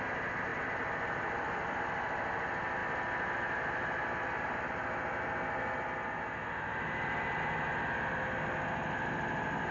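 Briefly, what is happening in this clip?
Diesel-driven mobile rice huller running steadily at working speed, its engine and milling machinery running together.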